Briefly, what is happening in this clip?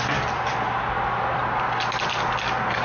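Dums Dums lollipop wrapper crinkling as it is pulled off the lollipop by hand, a string of short, irregular crackles.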